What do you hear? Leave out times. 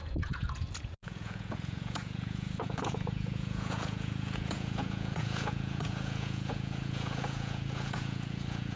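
Water trickling, dripping and sloshing as raw meat is rinsed and handled by hand, with scattered small clicks and splashes.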